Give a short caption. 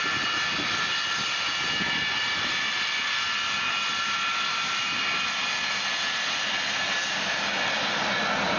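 English Electric Lightning F6 jets taxiing, their twin Rolls-Royce Avon turbojets giving a loud, steady roar with several high whistling whine tones.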